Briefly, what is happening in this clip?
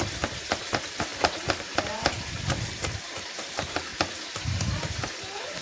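A fork scraping through soft cooked eggplant flesh and clicking against a plastic cutting board.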